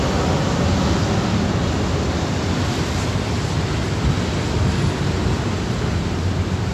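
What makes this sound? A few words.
wind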